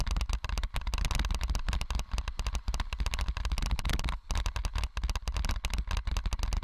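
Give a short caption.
Mountain bike descending a rough forest dirt trail, picked up by a bike-mounted action camera: a constant dense rattle and clatter of knocks from the bike and trail, over a low wind rumble on the microphone. It is loud and near clipping.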